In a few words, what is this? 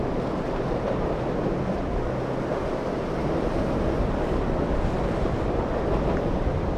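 ocean surf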